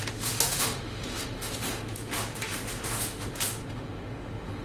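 Mentos candies dropped a few at a time into the neck of a plastic Coke bottle through a foil chute: scattered faint clicks and taps.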